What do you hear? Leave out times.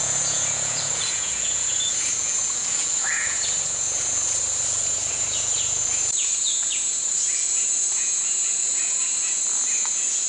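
Steady high-pitched drone of forest insects.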